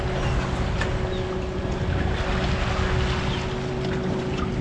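Outboard boat motor running at a steady idle, its hum overlaid by wind on the microphone and water noise.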